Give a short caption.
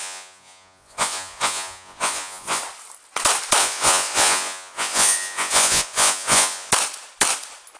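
Glock 17 9mm pistol firing a competition stage.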